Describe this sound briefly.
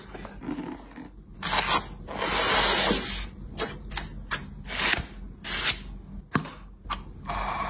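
Handling sounds from unboxing and assembling a small metal model hot-air engine: cardboard scraping and rustling, with sharp clicks and taps of metal parts being fitted.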